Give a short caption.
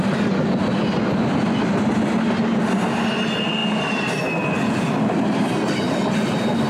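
Empty intermodal well cars of a freight train rolling past with a loud, steady rumble of wheels on rail.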